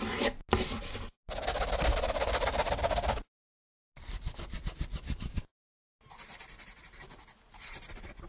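Pen scribbling on paper in five quick bursts of back-and-forth strokes, with short silences between them. The longest and loudest burst comes about one and a half seconds in, and the last ones are quieter.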